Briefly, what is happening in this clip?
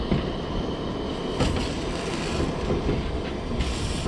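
Gas-fired soldering iron's burner running steadily while the iron is worked along a zinc gutter seam with a tin solder stick, with a few light ticks and scrapes of metal on the zinc.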